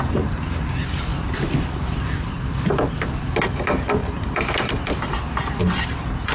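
A steady low rumble on a small boat, with a quick run of about a dozen sharp clicks and knocks between two and a half and five seconds in.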